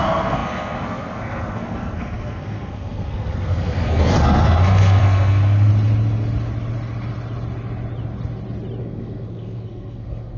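Vehicles passing close by on a paved road. A short swell of tyre and engine noise comes at the start, and a pickup truck passes about three and a half to four and a half seconds in, its engine leaving a low hum as it drives away.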